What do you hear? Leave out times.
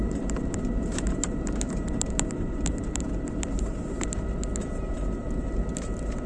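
Cabin noise of an Airbus A320neo taxiing onto the runway and lining up, its engines at low power.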